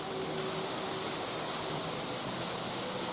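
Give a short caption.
Indoor rain-curtain fountain: many thin streams of water falling from a ring in the ceiling, making a steady, even hiss.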